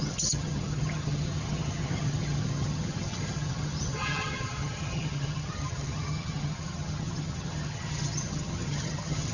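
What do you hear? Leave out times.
Steady low outdoor rumble.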